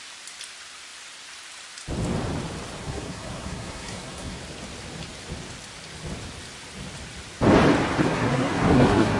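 Thunderstorm: a faint steady hiss of rain, then a sudden deep thunderclap about two seconds in that rumbles on and slowly fades. A second, louder clap breaks a little past seven seconds in.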